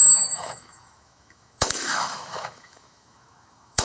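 Three 9mm Glock pistol shots about two seconds apart, each trailing off in an echo. The first and the last are each followed by the high ring of a steel target being hit.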